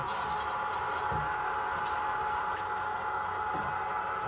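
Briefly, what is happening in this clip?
Automatic cold saw running as it cuts a bundle of steel tubes into short spacers: a steady machine noise with a constant high ringing tone, broken by repeated low thuds and a few sharp clicks.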